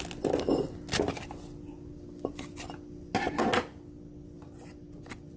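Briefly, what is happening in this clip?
Scissors cutting through thick, fleshy sansevieria leaves: a few separate crunchy snips with a sharp click among them.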